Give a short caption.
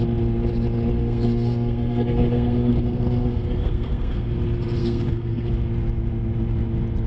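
Sport motorcycle engine running at a steady cruise, its pitch drifting gently up and down with the throttle.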